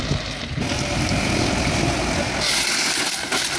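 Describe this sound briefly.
Bobcat B900 backhoe loader's diesel engine running as it drives along a road, heard from inside the cab.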